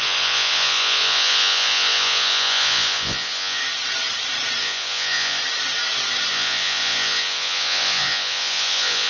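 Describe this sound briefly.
Delta drill press running and drilling into steel, a steady motor hum.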